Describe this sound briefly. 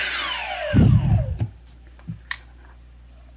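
EGO LB5300 blower's brushless fan motor running at full speed on turbo with a steady rushing whine, powered through its repaired controller.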